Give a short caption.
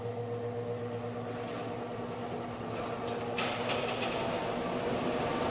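A 110 V blower door fan (Model 3, Ring A fitted) spinning up under automatic control toward a 50 Pa depressurization.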